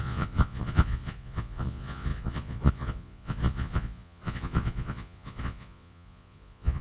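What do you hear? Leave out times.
Fingernails tapping and scratching on two small plastic cups held close to the microphone: a dense run of rapid crackly clicks.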